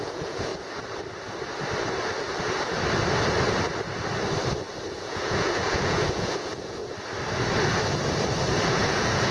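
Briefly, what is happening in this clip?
Langfossen waterfall's large volume of water crashing down a steep rock face.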